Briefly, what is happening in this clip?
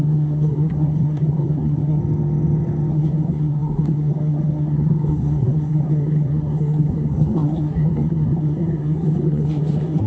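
Steady cabin noise of an Airbus A320 taxiing: a low, even hum from the engines at taxi power, with a few steady tones running through it.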